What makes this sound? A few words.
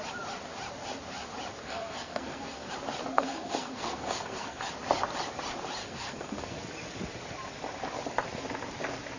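paintbrush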